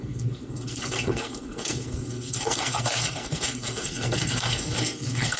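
Packaging being picked at and peeled off a small hardbound journal by hand: faint scattered crackles and clicks, with sharper snaps about one and a half and two and a half seconds in.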